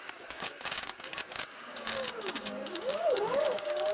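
MIG welding arc crackling and spitting in short, irregular bursts as a steel patch is stitch-welded along its seam into a truck's wing.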